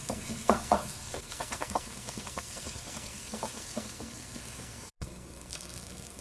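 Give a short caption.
Wooden spatula stirring and scraping a thick chickpea, tomato and potato mixture as it sautés in a pan, with irregular knocks and a light sizzle.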